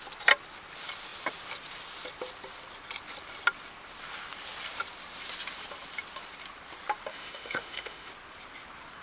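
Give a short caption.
Irregular light clicks, taps and scrapes of a knife working bamboo by hand, with a few sharper knocks among them.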